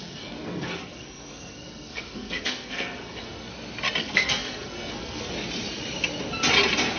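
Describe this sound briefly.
Automatic hydraulic pipe clamp bending machine running, feeding a punched steel flat bar through its rollers.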